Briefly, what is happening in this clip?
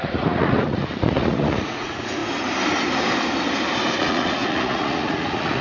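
A formation of four F/A-18 Hornet jet fighters flying past, their jet engine noise loud throughout.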